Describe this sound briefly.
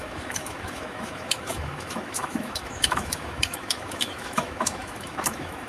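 Close-up eating by hand: scattered small clicks of chewing and lip smacking, with fingertips scraping on a steel plate, over faint steady background noise.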